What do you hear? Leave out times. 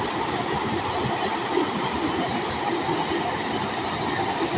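Waterfall: water pouring and splashing in a steady, unbroken rush.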